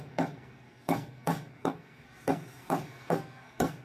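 Ball bearing being hammered into a washing machine's plastic tub bearing housing: about ten sharp knocks at a steady two to three a second. The blows land on the bearing's outer edge to drive it in square until it seats.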